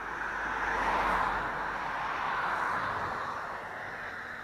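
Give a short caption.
A vehicle passing by.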